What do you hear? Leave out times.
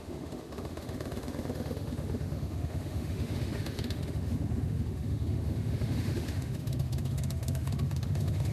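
Road traffic on the street, with wind rumbling on the microphone.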